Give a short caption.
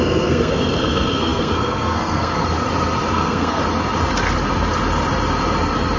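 Potato fries deep-frying in a wok of hot oil, a steady loud sizzling.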